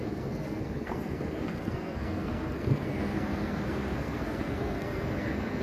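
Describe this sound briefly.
Steady rumble of city street traffic: cars, taxis and a bus running past on the road.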